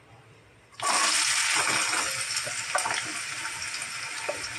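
Chopped onions tipped into hot oil with spluttered mustard seeds in a kadai: a loud sizzle starts suddenly about a second in and slowly eases, with scattered small crackles and pops.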